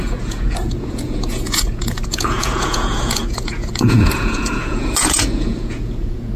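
Small clicks and scraping of a screwdriver tip prying at a component on a printed circuit board, with a short scratchy scrape about two seconds in and one sharp click about five seconds in.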